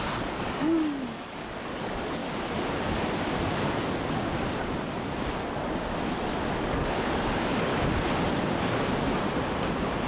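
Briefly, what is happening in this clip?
Rushing whitewater of a river rapid, a loud steady roar of water.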